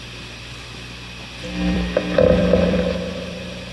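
Electric guitar played through an amplifier: after a quiet start, a few notes picked about halfway through ring out and slowly fade.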